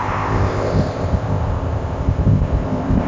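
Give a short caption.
Vehicle engines running by the roadside.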